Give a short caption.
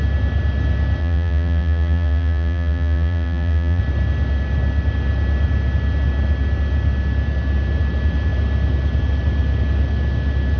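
Small aircraft in flight heard from inside its cabin: a steady, deep engine and rotor/propeller drone with a thin steady whine above it.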